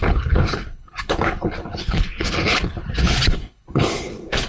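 Hardcover books being handled: a string of short rustles, scrapes and light knocks as the covers and pages are moved and turned over, with a dull knock about three and a half seconds in.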